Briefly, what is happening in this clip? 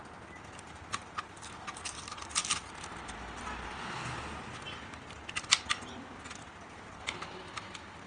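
Scattered small clicks and taps of a screwdriver and fingers on a laptop's screws and plastic case as it is taken apart, at irregular moments over steady low background noise.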